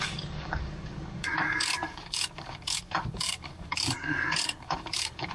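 A hand ratchet wrench being worked on a bolt: a run of sharp clicks, about two to three a second, starting about one and a half seconds in.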